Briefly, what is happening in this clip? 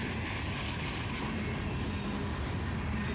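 Loaded Herzog ballast hopper cars rolling past at speed: a steady, loud rumble of steel wheels on the rails.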